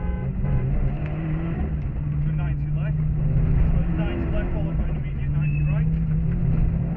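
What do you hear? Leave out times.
Subaru Impreza rally car's flat-four boxer engine heard from inside the cabin, revving hard and dropping back again and again through gear changes and corners, over steady road and tyre noise.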